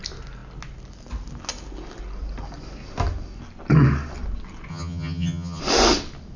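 Eating at a table: quiet chewing with scattered light clicks of metal cutlery on china plates, a louder knock about three and a half seconds in and a short breathy noise about five and a half seconds in.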